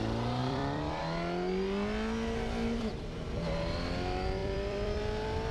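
1993 Honda CBR900RR's inline-four engine pulling hard through the gears: revs climb steadily, drop sharply at an upshift about three seconds in, then climb again. Wind rushes past underneath.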